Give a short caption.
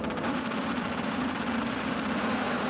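Pack of Moto2 racing motorcycles with Triumph 765 cc three-cylinder engines, running and revving together on the starting grid.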